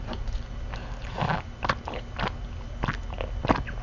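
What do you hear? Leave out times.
Close-miked chewing and biting of soft chocolate cake and whipped cream.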